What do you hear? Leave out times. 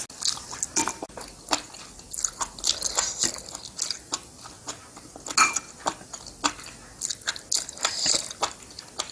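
A person chewing enoki mushrooms and rice: a steady run of small wet chewing clicks.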